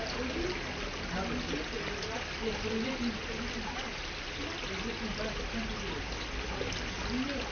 Lavoir Saint Léonard Honfleur (A1)
Lavoir Saint Léonard à Honfleur (Calvados)